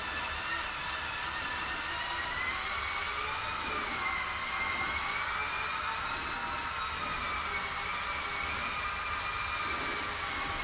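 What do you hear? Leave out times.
Electric motors and gear train of a LEGO Technic 42129 Mercedes-Benz Zetros trial truck whining steadily as it crawls along, the pitch wavering up and down with the load.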